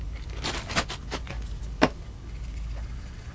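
A few light clicks and taps from a small stainless steel cup and wooden stirring stick being handled while iron oxide is mixed into the pyrogen. The sharpest click comes a little over one and a half seconds in.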